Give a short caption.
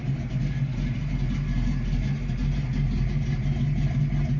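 1971 Mercury Cougar XR7's V8 engine idling steadily, a low, even exhaust note.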